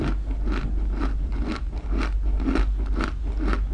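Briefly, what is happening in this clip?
Close-miked chewing of a mouthful of dry edible clay.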